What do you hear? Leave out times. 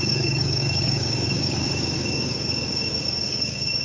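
Insects droning steadily with a high, even hum that holds throughout.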